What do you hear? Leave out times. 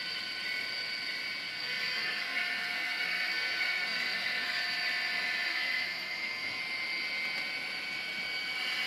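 HO scale model trains running: the whine of small electric motors mixed with diesel engine sound from a DCC sound decoder (Tsunami) through a tiny speaker. It is steady.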